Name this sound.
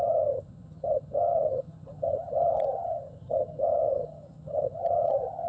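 dove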